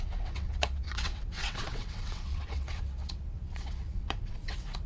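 Pages of a K-pop album photobook being turned and handled: a scatter of short paper rustles and light ticks, over a steady low background hum.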